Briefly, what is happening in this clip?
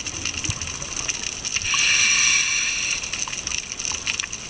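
Scuba diver breathing slowly through a regulator underwater.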